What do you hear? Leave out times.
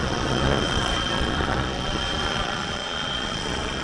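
HK600GT 600-size electric RC helicopter flying overhead: its main rotor and brushless motor running steadily.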